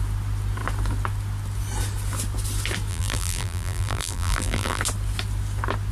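Plastic pond liner crinkling and crackling in irregular bursts as hands press and smooth a repair patch onto it, busiest toward the middle, over a steady low hum.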